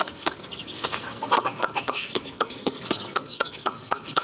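Young chicks peeping, a steady run of short, sharp peeps about three a second.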